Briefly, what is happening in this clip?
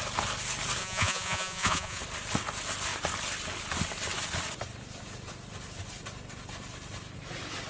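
A plastic-gloved hand squelching and kneading sliced raw beef in its wet marinade in a bowl, with the glove crinkling and many small wet clicks.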